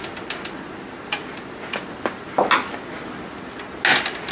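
Small screwdriver working a screw in the plastic screen bezel of an HP laptop, giving light, irregular ticks, then one loud plastic snap about four seconds in as the bezel clicks into place.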